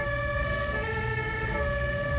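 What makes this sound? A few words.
siren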